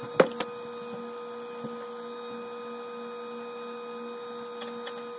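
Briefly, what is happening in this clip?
A steady electrical hum.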